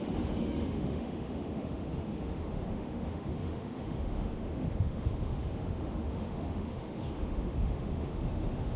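Wind buffeting the microphone, a steady low rumbling noise outdoors, with a few faint, short, high chirps now and then.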